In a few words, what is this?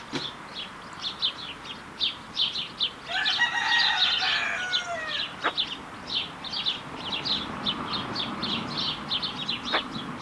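duckling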